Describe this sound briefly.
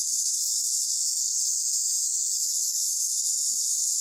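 Steady, shrill chorus of insects singing without a break.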